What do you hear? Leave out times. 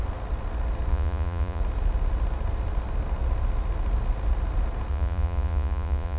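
Skoda Octavia II's 1.9 TDI four-cylinder diesel engine running steadily as the car drives, heard from a camera mounted outside on top of the car, with heavy wind rumble on the microphone.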